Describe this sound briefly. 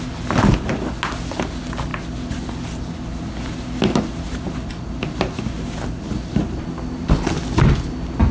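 Packaging being opened and handled.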